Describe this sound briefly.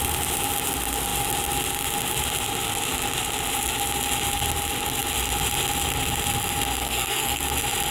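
Stick welding (SMAW) arc from a 7018 electrode laying a cap pass on a steel fillet weld: a steady sizzle with a faint steady whine under it.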